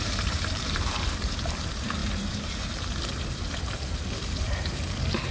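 Crickets frying in a wok over a wood fire: a faint, steady sizzle with scattered small crackles.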